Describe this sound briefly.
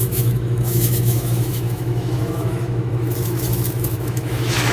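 Steady low hum of a kitchen, with faint clicks and light handling sounds as fried onion strips are spread in an aluminium pot.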